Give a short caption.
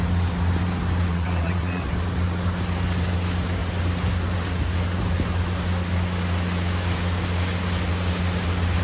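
70 hp outboard motor running at full throttle on a pontoon boat, a steady engine drone over the rush of churning wake water and wind.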